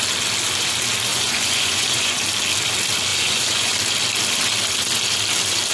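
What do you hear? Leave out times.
Chopped tomatoes sizzling steadily in hot oil in a frying pan.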